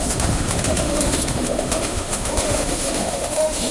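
Domestic pigeons cooing faintly, a low wavering murmur, with scattered small clicks.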